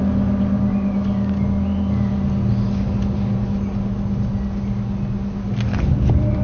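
A low, steady droning hum throughout, with a short rustling noise about five and a half seconds in.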